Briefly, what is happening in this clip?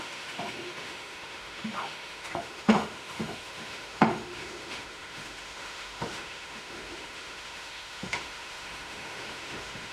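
Ground beef, diced onions and peppers sizzling steadily in a skillet as they are stirred with a wooden spoon, with occasional short knocks and scrapes of the spoon against the pan.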